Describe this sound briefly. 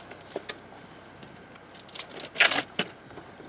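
Anchor rode being hauled in by hand over a sailboat's bow: scattered metallic clinks and knocks.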